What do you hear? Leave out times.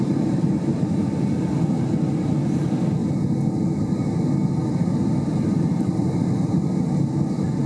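Boeing 767-300ER cabin noise in flight: a steady low roar of the engines and the airflow, heard from inside the passenger cabin beside the wing.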